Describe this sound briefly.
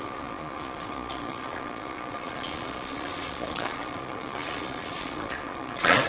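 Beef stock pouring from a carton into a dutch oven full of vegetables, a steady stream of liquid.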